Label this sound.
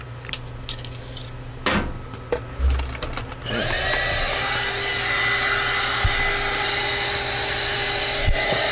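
heat gun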